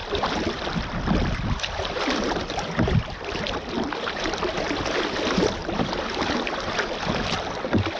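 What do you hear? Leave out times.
Choppy sea water washing and slapping against the bow of a sea kayak as it is paddled, with wind buffeting the microphone. Irregular sharp slaps of water against the hull stand out from the steady wash.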